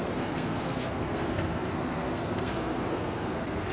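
Steady low background rumble of room noise, with no speech.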